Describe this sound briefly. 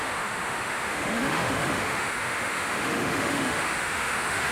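Loud, steady rush of freefall wind over the camera microphone during a tandem skydive.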